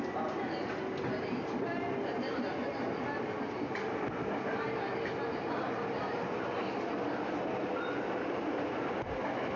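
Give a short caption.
Electric commuter train pulling away and gathering speed, heard from inside the carriage: the motor whine rises steadily in pitch over the running rumble of the cars. Occasional clicks come from the wheels.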